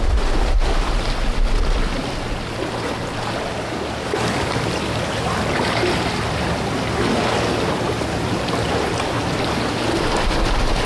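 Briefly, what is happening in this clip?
Calm sea washing and lapping against rocks in a narrow gully, in soft swells. Gusts of wind buffet the microphone with low rumbles.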